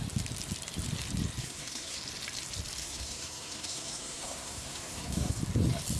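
Cow lung and its juices sizzling on a hot pan with a steady fine crackle. Low rustles and knocks of handling in grass and leaves come now and then, loudest about five seconds in.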